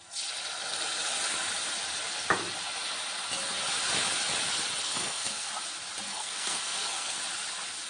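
Wet ground masala paste hitting hot oil in a steel kadhai, starting about half a second in with a sudden loud sizzling hiss that carries on steadily as the pan steams. A single knock sounds about two and a half seconds in, and the sound cuts off abruptly near the end.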